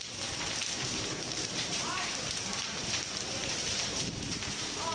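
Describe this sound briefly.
Wooden houses burning fiercely: a loud, steady crackling and rushing of the fire, thick with small pops and snaps.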